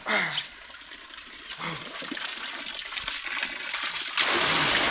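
Water gushing out of a fish pond's overflow outlet, where a net has just been tied on; the rush of water comes in suddenly and loudly about four seconds in and keeps going.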